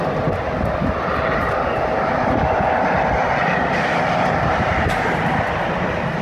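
Gusty wind buffeting the microphone over a steady distant mechanical drone that swells slightly and eases off.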